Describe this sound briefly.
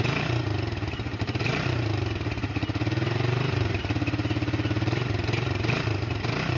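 Yamaha Vixion's 150 cc single-cylinder four-stroke engine revved repeatedly with the throttle, its pitch rising and falling several times.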